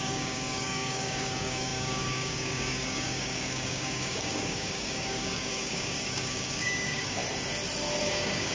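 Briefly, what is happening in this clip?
Woodworking production-line machinery for solid-wood composite doors running steadily: the motors and conveyors of a panel-processing machine hum and hiss as door panels feed through onto roller conveyors.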